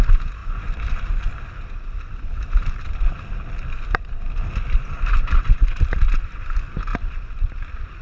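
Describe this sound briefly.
Wind rushing over the camera microphone during a fast mountain-bike descent on a dirt trail, a continuous rumble. It is mixed with tyre noise and the scattered rattles and knocks of the bike over rough ground.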